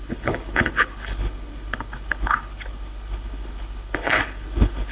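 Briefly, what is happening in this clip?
Small metal clicks and taps as pliers work at the lid of a small model-paint tin.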